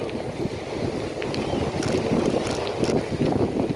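Wind buffeting a bicycle-mounted camera's microphone as the bike rolls over beach sand: a steady low rumble with a few faint clicks.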